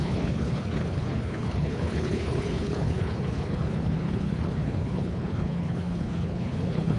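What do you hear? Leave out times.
Steady passing road traffic: cars and SUVs going by with continuous engine and tyre noise.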